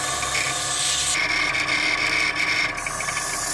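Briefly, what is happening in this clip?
A wood lathe spinning a pen blank while hand-held 220-grit sandpaper is pressed against it: a steady motor hum under the hiss of the abrasive on the turning wood, the hiss letting up briefly a few times.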